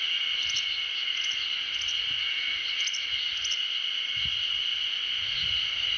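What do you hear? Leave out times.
A steady, dense insect chorus with a high buzzing drone, and many short, high bird chirps scattered over it.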